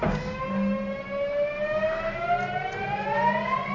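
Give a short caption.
Kintetsu 9020 series train's Mitsubishi VVVF inverter traction motors starting up.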